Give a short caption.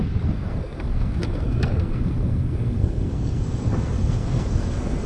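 Wind buffeting the action camera's microphone, a steady low rumble.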